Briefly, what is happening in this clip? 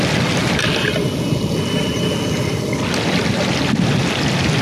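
Wind buffeting the microphone over the steady wash of ocean surf and shallow stream water.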